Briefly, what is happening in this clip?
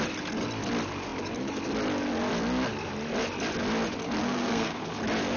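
KTM off-road motorcycle engine revving up and down as the throttle is opened and rolled off along a tight trail, with repeated rising and falling pitch and brief dips in loudness. A steady hiss of wind and trail noise runs under it.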